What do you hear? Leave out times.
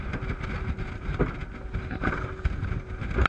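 Rigid inflatable speedboat under way on choppy water: a dense rushing noise with many sharp knocks as the hull slams into the waves, over the steady drone of its twin 350 hp Yamaha V8 four-stroke outboards.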